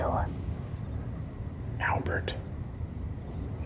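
Whispered speech: two short whispered utterances about two seconds apart.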